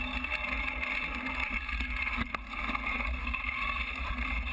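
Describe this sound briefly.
Steady wind buffeting and rumble on a bike-mounted action camera moving fast along a dirt forest trail, with tyre and trail noise mixed in.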